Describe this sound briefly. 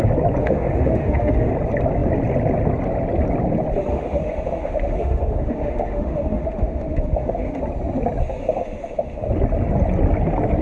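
Underwater sound picked up through a camera housing: a steady rushing, gurgling water noise, with a low drone whose pitch slowly falls now and then.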